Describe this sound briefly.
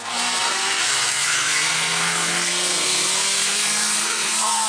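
Engines of a pack of short-track race cars running hard as the field passes close by: several engines together, loud and steady.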